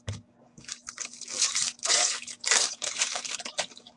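Foil wrapper of a hockey card pack being torn open and crinkled by hand: a run of loud crackling and tearing bursts lasting about three seconds, after a soft knock near the start.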